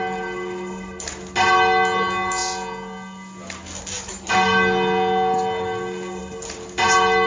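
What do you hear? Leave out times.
Church bells rung full-circle by hand from the ringing chamber below.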